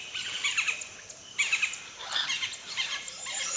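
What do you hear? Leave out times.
Birds chirping and calling in a busy, dense chorus.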